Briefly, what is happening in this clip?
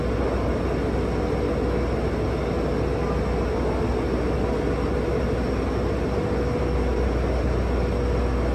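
A JR Hokkaido H100 DECMO diesel-electric railcar's engine idling steadily while the railcar stands at the platform, a constant low rumble with a steady hum.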